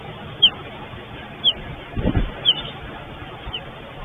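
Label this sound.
bird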